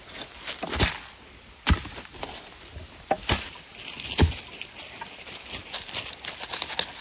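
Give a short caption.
Clamshell post-hole digger driven into forest soil, giving about six sharp knocks at irregular intervals.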